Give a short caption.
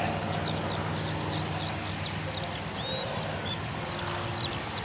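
Avro Anson Mk I's two Armstrong Siddeley Cheetah seven-cylinder radial engines running at low power as it taxis, a steady low drone. Many quick bird chirps sound over it.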